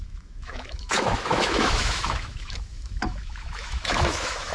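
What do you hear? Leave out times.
A hooked northern pike thrashing at the surface beside the boat as it is netted, water splashing in about three bursts.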